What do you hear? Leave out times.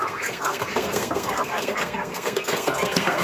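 Flock of caged Texas quail, a white meat breed of Japanese quail, calling, with many short chirps overlapping.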